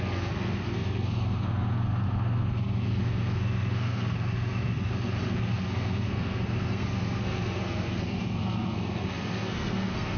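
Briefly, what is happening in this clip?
Tractor diesel engine and forage harvester running steadily together while chopping corn: a constant low engine drone over an even rushing noise.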